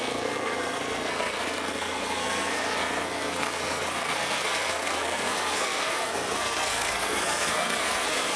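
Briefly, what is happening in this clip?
Bell 429 helicopter approaching to land, its rotor and turbine noise growing steadily louder as it comes closer.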